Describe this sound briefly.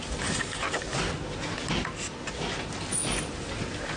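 Handling noise from a rubber exercise band being looped around a child's feet and someone shifting on a bed: scattered soft rustles and light clicks.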